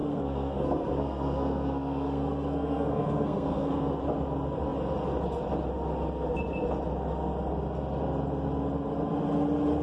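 Inside a New Flyer C40LF bus on the move: its Cummins Westport C Gas Plus natural-gas engine and Allison B400R transmission give a steady low drone under road noise. A pitched whine sags slightly in the first few seconds, holds steady, then climbs again near the end as the bus picks up speed.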